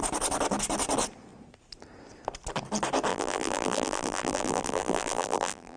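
The end of a small 3D-printed PETG cylinder rubbed back and forth in quick short strokes on a scrap of 220-grit sandpaper, a rapid scratching that roughens the surface for gluing. It stops for about a second near a second in, then goes on again and stops just before the end.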